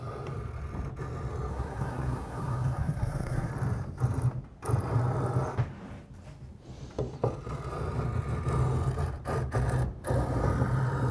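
A draw knife shaving a wooden paddle blank in several long pull strokes, each a rough scraping cut, with short pauses between them. The knife is driven hard enough that the worktable shifts.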